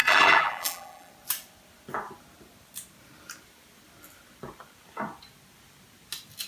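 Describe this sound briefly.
Scattered light clicks and taps of a knife cutting an apple and the pieces going into a blender beaker.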